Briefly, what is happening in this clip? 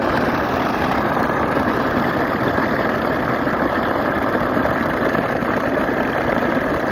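Pond water draining into a 12-inch overflow drain pipe through a debris-clogged canary-cage trash guard.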